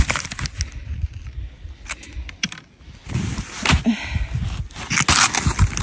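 Snowshoe footsteps crunching and scraping in snow on an uphill slope, in an uneven rhythm of steps.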